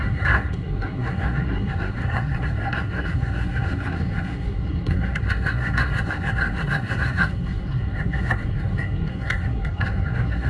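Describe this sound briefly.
Thin flat file rasping back and forth on the barbs of a stainless steel fish-slingshot arrow point clamped in a vise, smoothing the barb edges. The filing comes in several runs of rapid strokes with short pauses between them.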